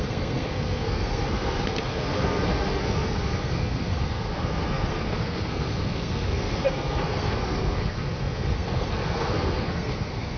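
Steady rushing of water pouring through a dam spillway, an unbroken roar with the most weight in the low end.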